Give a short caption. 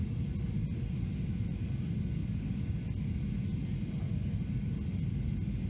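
Steady in-flight cabin noise of a Boeing 737-800 heard from a window seat over the wing: a deep rumble of its CFM56-7B engines and airflow, with a faint steady hum above it.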